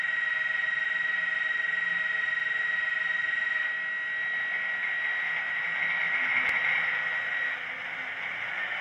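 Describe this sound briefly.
Sound unit in a model of the Maybach-engined Brush Falcon diesel playing its engine running steadily, thin and tinny through the model's small speaker, with a held high tone on top.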